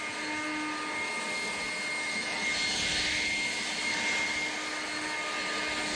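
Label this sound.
leaf blower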